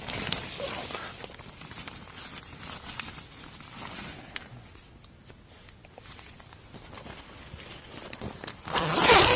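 Nylon tent door zipper being unzipped, with the tent fabric rustling under the hand. A louder zip lasting about a second and a half comes near the end as the door is pulled open.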